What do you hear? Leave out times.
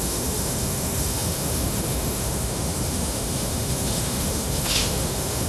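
A shower spray running steadily, water hissing down onto a wet monkey and the shower floor.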